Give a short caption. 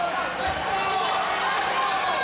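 Ice hockey game sound: spectators talking and calling out indistinctly, with sharp knocks of sticks, puck and players against the boards scattered through, over a steady low hum.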